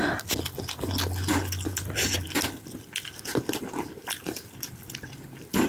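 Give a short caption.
A meal of rice eaten by hand: fingers squishing and mixing cooked rice on a plastic plate, with chewing, heard as faint, irregular clicks and smacks.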